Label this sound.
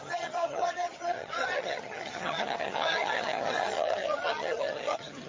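voices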